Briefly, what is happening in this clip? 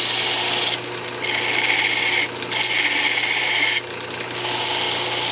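A fingernail gouge cuts a spinning cocobolo blank on a wood lathe: a scraping hiss that comes and goes as the tool is worked along the wood.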